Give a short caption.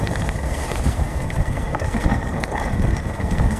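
Fat-tyre mountain bike rolling over a dirt trail covered in dry leaves: steady tyre noise with frequent rattles and clicks from the bike over bumps, picked up by a camera mounted on the bike.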